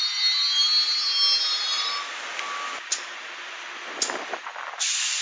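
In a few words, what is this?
train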